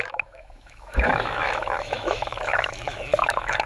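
Pool water splashing against a camera at the surface as a dog swims close past, with sharp splashes at first. About a second in, a steady churning of water takes over and runs until near the end.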